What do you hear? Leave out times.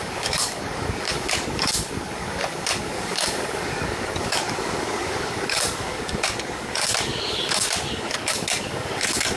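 Battery-powered foam-dart blaster firing its darts one after another, a string of sharp clicks at irregular intervals, some in quick pairs, over the steady whir of its flywheel motor.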